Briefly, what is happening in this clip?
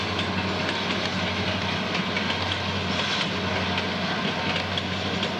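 Diesel-electric locomotives running under power.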